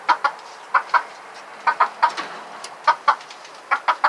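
A chicken clucking: short, separate clucks coming in pairs and short runs of two or three.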